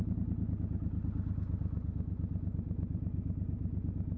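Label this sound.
motorcycle engine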